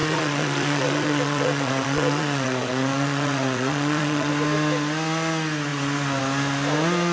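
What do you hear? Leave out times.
Gas chainsaw running at high speed as it cuts through the limbs of a fallen pine, its engine pitch wavering up and down as the chain loads and frees in the wood.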